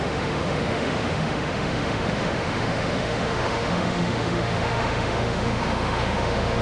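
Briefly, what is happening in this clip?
Leonardo AW139 twin-turbine helicopter flying past.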